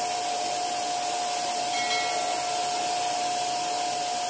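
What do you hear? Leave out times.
Electric balloon pump running steadily with a constant whine, blowing air into an inflatable bear chair.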